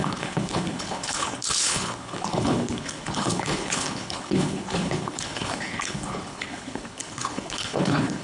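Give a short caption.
Chewing of rice and dal eaten by hand, with sharp crunches of crisp papad being bitten and broken.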